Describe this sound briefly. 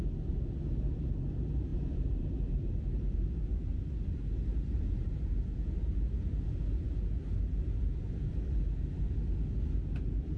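Steady low rumble of an Airbus A320neo heard from inside the passenger cabin during the climb after takeoff: engine and airflow noise.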